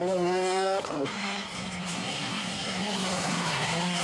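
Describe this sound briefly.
Subaru Impreza WRC rally car's turbocharged flat-four engine revving hard, its pitch climbing and dropping again and again through gear changes, with tyre noise. The sound breaks off and changes character a few times as one short clip cuts to the next.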